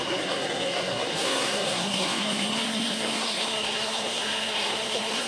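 Bandsaw mill running, its blade sawing through sengon (albasia) timber with a loud, steady noise. About a second in, the sound turns sharper and a steady hum joins it.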